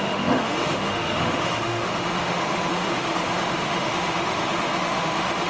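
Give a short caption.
Case 850G crawler dozer's diesel engine running steadily, its note shifting at times as the blade is raised and angled.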